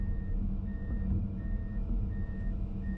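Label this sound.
excavator alarm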